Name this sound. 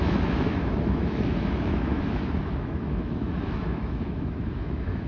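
airplane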